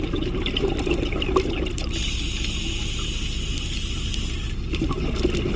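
Underwater sound picked up by a camera in its housing while diving: a steady low rumble and water noise. A hiss lasting about two and a half seconds comes in the middle.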